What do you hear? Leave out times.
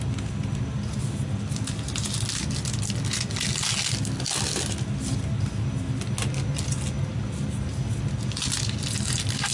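Plastic trading-card packaging crinkling and tearing in four short spells, over a steady low hum.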